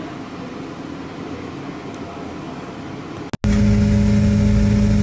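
Steady low outdoor rumble. About three and a half seconds in, after a brief break, a much louder steady mechanical hum with a fixed low pitch takes over: a vehicle engine idling close by.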